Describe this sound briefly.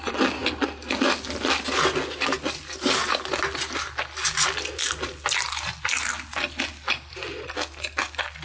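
Crunching and chewing of Korean fried chicken, with many sharp crackles of the fried crust being bitten.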